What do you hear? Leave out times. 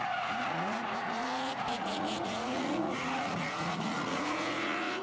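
Drift cars' engines revving hard, their pitch climbing and dropping again and again as the throttle is blipped and shifted mid-slide, over steady tyre screech from the rear tyres sliding and smoking.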